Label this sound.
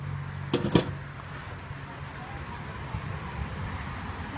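hive frame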